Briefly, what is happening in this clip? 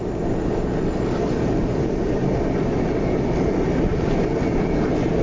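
Motorcycle riding along: a steady engine drone mixed with heavy wind rumble on the microphone.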